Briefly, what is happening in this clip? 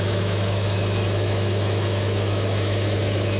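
Wood-Mizer LT70 Wide bandsaw mill running with its band blade sawing through a log: a loud, steady low hum under a constant hiss.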